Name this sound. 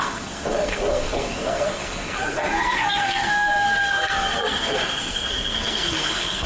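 rooster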